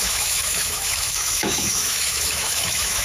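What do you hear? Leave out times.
Water trickling and sloshing over a steady low rumble, with scattered sharp clicks.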